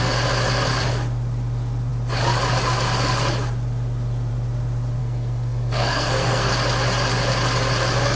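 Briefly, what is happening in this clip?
Two small yellow plastic DC gear motors on a robot chassis, switched by a radio remote, whirring in starts and stops.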